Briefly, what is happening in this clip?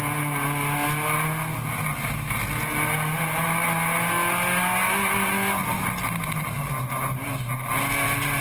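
Race car engine heard from inside the stripped cabin, driven hard. Its pitch repeatedly climbs under acceleration and drops back with gear changes and lifting off for corners.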